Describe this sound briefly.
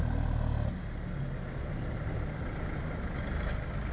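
Caterpillar 3406B diesel of a Peterbilt 362 cabover semi running steadily.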